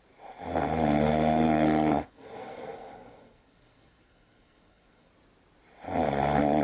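Sleeping kitten snoring: two long, loud snores about five seconds apart, each followed by a softer, shorter breath.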